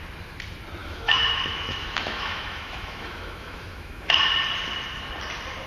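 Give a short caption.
Loaded barbell clanking during repeated lifts.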